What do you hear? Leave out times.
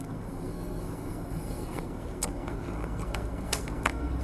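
A person biting into and chewing a burger close to the microphone, with scattered small clicks over a steady low room hum.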